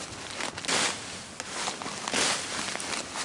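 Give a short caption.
A survival baton's blade, fitted to three joined sections, swung repeatedly to cut down nettles and grass.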